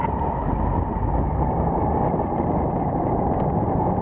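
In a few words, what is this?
wind noise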